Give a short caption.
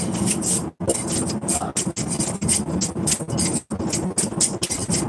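A cleaver blade scraping and shaving the skin off a celtuce (stem lettuce) stem, in many quick, short strokes that come in irregular runs, over a steady low hum.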